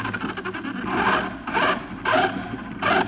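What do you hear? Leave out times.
RC monster truck heard from on board.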